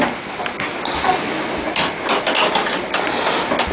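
A door being shut and its lock hardware worked: a series of sharp clicks and knocks, the loudest about halfway through.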